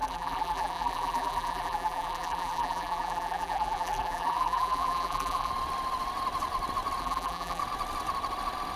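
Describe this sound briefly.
Onboard sound of a Traxxas Stampede 4x4 RC car.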